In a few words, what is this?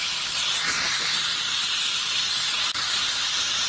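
gas torch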